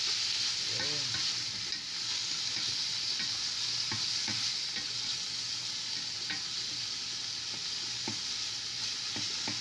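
Onion, garlic, ginger and tomatoes sizzling in hot oil in a pan while being stirred, with irregular clicks and scrapes of the utensil against the pan. The tomatoes are being sautéed until they soften.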